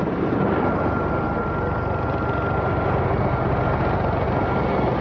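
Helicopter in flight: a steady, dense chopping of rotor and engine noise with a thin steady whine above it.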